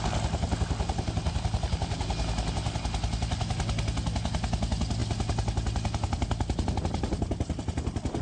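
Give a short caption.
Bell UH-1 Huey helicopter hovering low and settling onto the ground. Its two-bladed main rotor beats in a fast, even pulse over the engine noise.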